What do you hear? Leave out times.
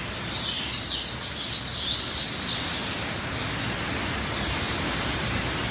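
A large flock of small caged birds chirping and singing at once: a dense, unbroken chorus of short, high, downward-sweeping chirps over a steady low background rumble.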